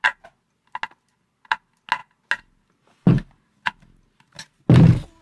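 Clicks and knocks of a round metal cable plug being worked into the socket on the back of a wooden bookshelf speaker, about two a second. Two duller thumps of the speaker cabinet being handled come about three and four and a half seconds in, the second the loudest.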